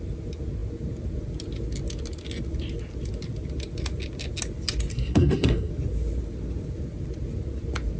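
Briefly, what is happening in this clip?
Small LEGO plastic pieces clicking as they are pried apart and set down on a wooden table: scattered sharp clicks and a few short scrapes at irregular intervals.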